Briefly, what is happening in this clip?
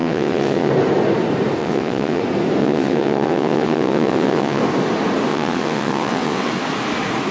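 Steady outdoor city noise: a continuous rumble like distant traffic.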